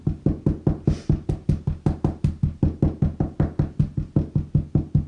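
Rapid, steady tapping of an embossing ink pad onto a clear photopolymer stamp mounted on an acrylic block, about five knocks a second, each tap carrying through the tabletop.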